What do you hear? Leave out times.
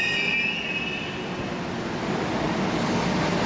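Rusich 81-740/741 metro train's traction drive whining, the pitch falling steadily as the train slows.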